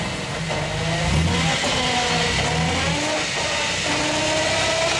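Jeep Wrangler engine brought up to about 1250 rpm in drive, turning the raised rear wheels through the Dana 35 rear axle. A whine climbs slowly in pitch as the driveline gathers speed.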